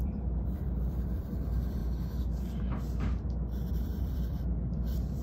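Pencil scratching on sketch-pad paper in short, faint strokes as a drawing is sketched, over a low steady hum.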